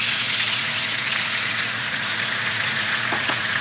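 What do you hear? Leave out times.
Chuck roast searing in hot oil in a skillet, sizzling steadily.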